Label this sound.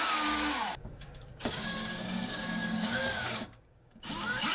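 drill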